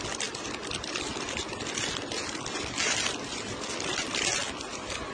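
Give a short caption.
Plastic courier bag rustling and crinkling as a parcel is handled.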